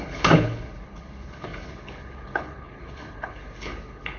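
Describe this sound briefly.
Hands handling wires and a white plastic multi-pin connector, giving scattered plastic clicks and knocks.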